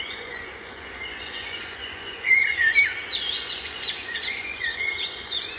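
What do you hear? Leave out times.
Small birds chirping and calling throughout.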